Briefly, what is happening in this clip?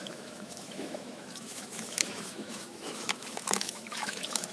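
Bare hands digging and scooping in a waterlogged mud hole: wet mud squelching and water sloshing, with irregular sharp slaps and clicks.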